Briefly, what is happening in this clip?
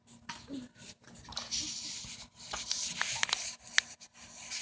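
Rustling and rubbing of a phone being handled close to its microphone.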